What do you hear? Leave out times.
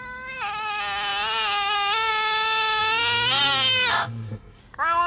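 Domestic cat meowing.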